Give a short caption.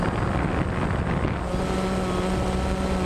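DJI Phantom quadcopter's motors and propellers whining steadily while it hovers, heard from the camera slung beneath it, the pitch wavering slightly as the motors adjust.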